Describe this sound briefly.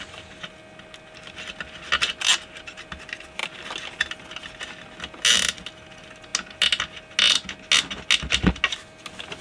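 Nylon cable ties being ratcheted tight, with scattered clicks and knocks of parts and wiring being handled inside the speaker cabinet.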